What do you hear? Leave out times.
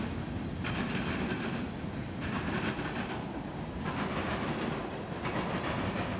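Freight train's cars (covered hoppers, tank cars, boxcars) rolling past close by: a steady loud rumble of steel wheels on rail.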